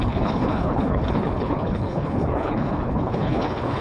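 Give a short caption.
Wind buffeting the microphone with a steady low rumble, as from riding a bicycle through traffic.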